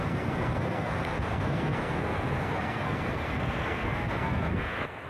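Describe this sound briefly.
Heavy storm rain and strong wind, a loud rushing noise with gusts buffeting the microphone.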